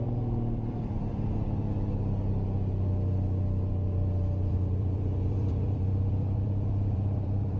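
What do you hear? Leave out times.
Triumph GT6 Mk2's two-litre straight-six engine pulling uphill, its pitch climbing slowly for most of the stretch.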